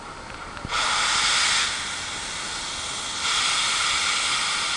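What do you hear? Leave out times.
Steam locomotive venting steam with a loud hiss.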